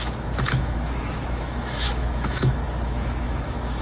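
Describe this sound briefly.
Pokémon trading cards slid one behind another by hand, each move a short swish, about ten at uneven intervals, over a steady low hum.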